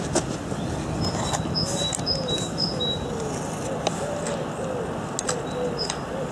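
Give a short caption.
Garden birds calling.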